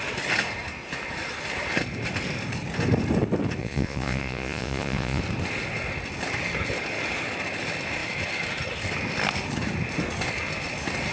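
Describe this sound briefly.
Inline skate wheels rolling over paved park paths: a steady rolling rumble with an occasional sharp click.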